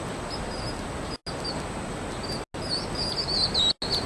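Baby hedgehog peeping: faint, short, high-pitched chirps over a steady hiss, coming quicker and louder about three seconds in.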